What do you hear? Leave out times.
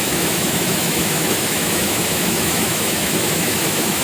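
Steady, even rushing of running water.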